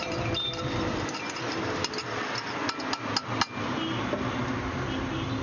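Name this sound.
egg beating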